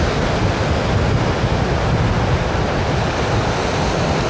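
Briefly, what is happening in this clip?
Sea surf with wind rumbling on the microphone.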